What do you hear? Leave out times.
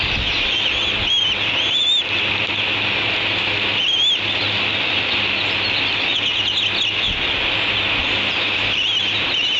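Rapid high-pitched bird chirping, many short rising-and-falling calls overlapping without a break.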